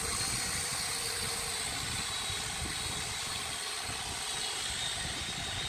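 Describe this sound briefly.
Electric angle grinder with a sanding disc running against a wooden vase turning on a lathe: a steady high whine that wavers slightly in pitch, over the hum and rumble of the lathe.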